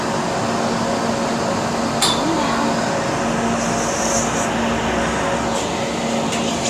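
Steady mechanical hum with a constant low tone inside a moving aerial tram cabin. There is a sharp click about one and a half seconds in and a few more clicks near the end.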